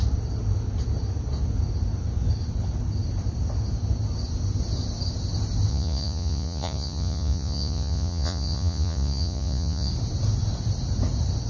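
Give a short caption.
Insects chirping and trilling.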